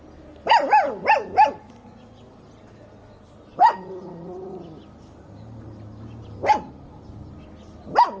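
Puppies yapping: a quick run of four short, high yaps about a second in, then three single yaps a few seconds apart.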